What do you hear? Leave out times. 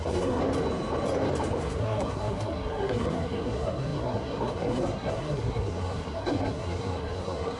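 Running sound of a Hankyu 7300 series electric train with a Toyo IGBT VVVF inverter.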